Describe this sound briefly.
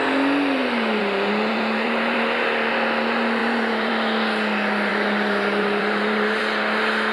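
International Harvester 966 Pro Stock pulling tractor's diesel engine at full throttle, dragging a pulling sled.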